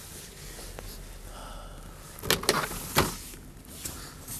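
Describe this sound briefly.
A few sharp clunks from a car's doors and interior fittings being handled.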